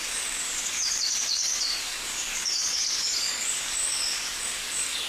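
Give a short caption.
A chorus of small songbirds chirping and trilling, many short high calls overlapping over a steady hiss, busiest in a few clusters.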